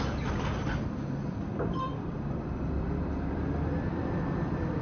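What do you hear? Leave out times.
City bus heard from inside: the drivetrain runs with a steady high whine that falls away as the bus slows and climbs again as it pulls off.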